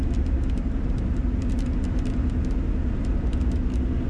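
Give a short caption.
Steady road noise inside a moving car's cabin: a low rumble of engine and tyres on wet pavement with a constant drone.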